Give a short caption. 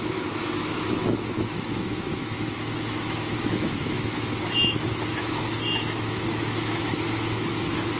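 Diesel engines of Tata Hitachi 370 hydraulic excavators running steadily under working load.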